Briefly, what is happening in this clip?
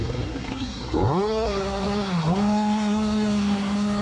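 Stihl chainsaw cutting through the trunk of a felled mango tree, its engine screaming at full throttle under load and dropping back in pitch between cuts.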